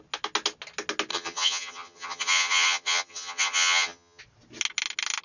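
Rapid runs of sharp taps, many per second, with a lull about four seconds in: a mallet striking a chisel that is cutting into pine.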